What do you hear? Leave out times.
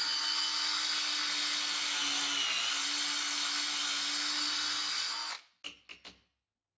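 Makita DDF453 18V cordless drill-driver boring dowel holes into wood.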